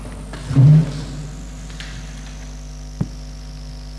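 Steady electrical hum from the microphone and sound system, with a brief voiced 'eh' just under a second in and a single sharp click a little after three seconds, while papers are leafed through.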